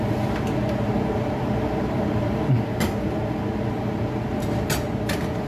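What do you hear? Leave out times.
Plates and cooking utensils clinking and knocking on the stove and counter several times.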